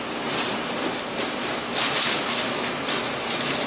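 A large sheet of calligraphy paper rustling as it is handled, lifted and pressed flat against a shelf to hang it, in several brief, irregular rushes.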